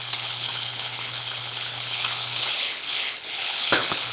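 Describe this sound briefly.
Sliced pork sizzling as it fries in a nonstick frying pan, stirred and turned with wooden chopsticks, with a couple of sharp clicks against the pan.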